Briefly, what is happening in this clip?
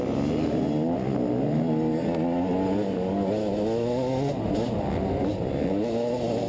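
Dirt bike engine revving up and down continuously.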